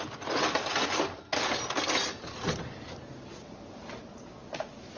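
A loud clattering crash lasting about two seconds, with a second burst about one and a half seconds in, followed by scattered lighter knocks and clinks.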